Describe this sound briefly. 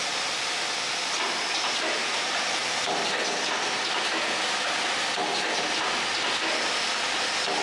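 Clothes-peg assembling machine running: its vibratory bowl feeders make a dense, steady rattle and clatter of parts, with fine rapid clicking throughout.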